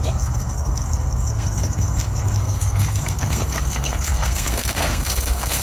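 A German Shepherd puppy's paws patter through wet grass and puddles, with a burst of louder splashing and rustling about four and a half seconds in as it dashes through the water. A steady low rumble runs underneath.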